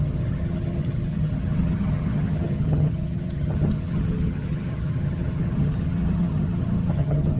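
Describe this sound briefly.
A motor vehicle running with a steady low rumble.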